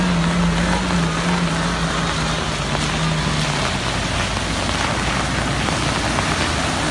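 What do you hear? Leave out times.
Off-road 4x4 engine humming steadily as an SUV drives through a shallow pool of muddy water, tyres churning and splashing, under a continuous hiss of spray.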